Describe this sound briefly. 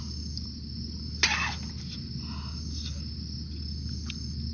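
Steady, high-pitched chirring of crickets, with scattered short eating sounds over it: utensils clicking against a metal pot and cup.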